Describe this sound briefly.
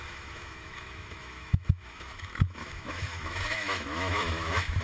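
Kawasaki dirt bike engine revving up and down repeatedly as the throttle is worked, heard from the rider's helmet camera with rushing wind.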